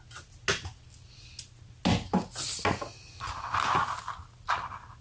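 Handling noise from a pearl necklace: a few light clicks and taps, with soft rustling in the second half.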